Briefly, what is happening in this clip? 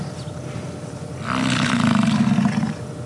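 American bison bull bellowing during the rut.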